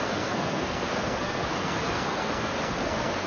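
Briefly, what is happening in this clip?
Tsunami floodwater rushing, a loud steady wash of noise with no breaks.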